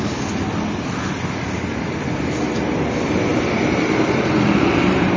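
Road traffic noise with a vehicle engine humming, growing louder in the second half as it comes nearer.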